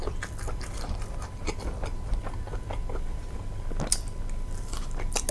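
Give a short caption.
Close-up eating sounds: a person chewing handfuls of rice and meat curry, with many small irregular mouth clicks and wet smacks.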